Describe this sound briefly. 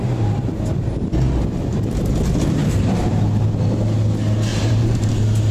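Ngong Ping 360 gondola cabin moving along its cable, heard from inside the cabin: a steady low hum with rumble and rattle.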